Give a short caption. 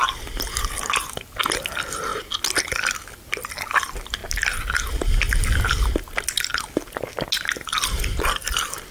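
Wet ASMR mouth sounds close to the microphone.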